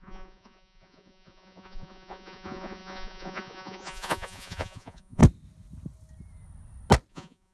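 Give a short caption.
Propane-and-oxygen gopher burrow blasts.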